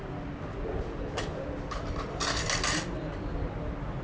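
Spoon and dishes clinking and scraping as chicken is served from a metal karahi pan, with a short scrape about one and a half seconds in and a longer one a little past halfway, over a steady low hum.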